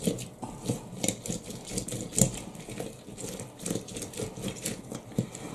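A lemon half being twisted and pressed on a small plastic hand citrus juicer set on a glass jar. It makes an irregular run of short rubbing, scraping strokes, a few a second.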